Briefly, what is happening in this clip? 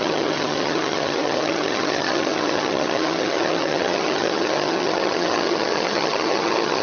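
Jet airliner engines running steadily: a broad, even rush with a faint high whine.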